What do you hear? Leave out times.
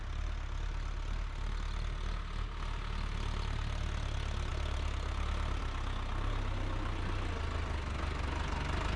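Solis tractor's diesel engine running steadily under load, pulling a fully loaded trolley of soil.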